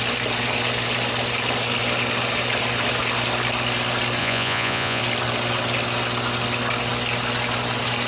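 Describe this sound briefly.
Bacon sizzling steadily in a frying pan, with faint scattered crackles and a steady low hum underneath.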